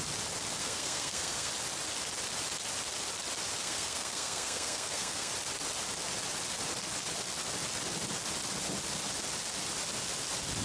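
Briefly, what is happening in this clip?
Steady rain falling in a dense, even hiss, with a few low rumbles swelling and fading in the background.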